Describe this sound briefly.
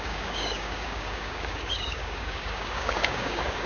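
Sea waves washing on a shore, a steady surf sound played as background ambience.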